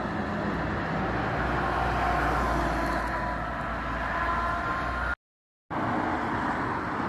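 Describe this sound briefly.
Steady motorway traffic noise: the rumble and tyre hiss of cars passing at speed.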